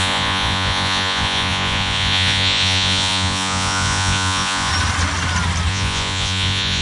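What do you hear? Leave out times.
Kubota rice combine harvester running steadily as it cuts through the crop, its diesel engine giving a continuous low hum under a wide, even machine noise.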